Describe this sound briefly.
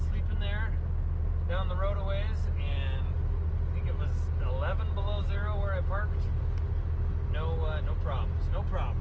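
Steady low drone of a semi truck's diesel engine and road noise, heard from inside the cab while it drives down the highway. A man talks over it.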